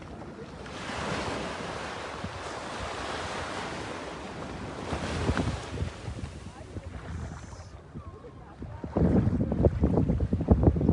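Ocean surf washing in and out, swelling and fading over several seconds, with wind noise on the microphone. In the last three seconds the wind on the microphone grows into a loud, uneven rumble.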